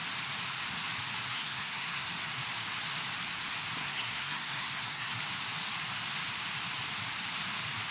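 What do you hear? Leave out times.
Steady rush of river rapids, an even roar of white water with no break.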